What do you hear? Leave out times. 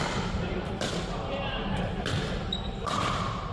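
Pickleball paddles striking a plastic ball in a rally: sharp pops at irregular intervals, a dozen or more, echoing in a gymnasium, with voices in the background.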